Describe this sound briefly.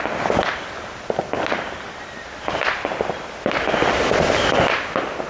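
Fireworks and firecrackers going off around the neighbourhood: many sharp bangs and pops at irregular intervals, some much louder than others.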